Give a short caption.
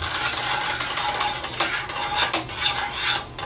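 Wooden chopsticks stirring and scraping minced garlic in hot oil in a nonstick frying pan, with the garlic sizzling and the chopsticks tapping the pan.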